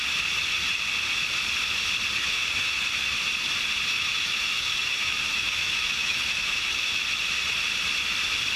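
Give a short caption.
Steady, loud rush of airflow and engine noise from a light aircraft in level flight, picked up by a camera mounted on the wing.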